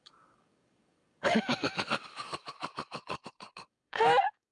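A man laughing hard: a rapid run of breathy ha-ha pulses, about six a second, starting about one and a half seconds in and growing fainter, then a loud high-pitched squeal of laughter near the end.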